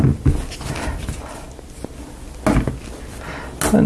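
Light clicks and knocks of thin laser-cut plywood model parts being handled and set down on a table: a few clicks at the start, then two single knocks later on.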